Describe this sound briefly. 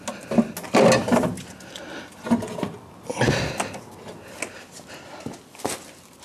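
A heavy-duty 12-volt battery being lowered and shifted into a skid steer's metal battery tray: several irregular knocks and scrapes as it is set in place.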